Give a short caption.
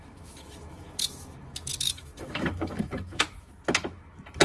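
Hand socket ratchet on an 18 mm bolt clicking in short runs as the bolt is tightened by hand.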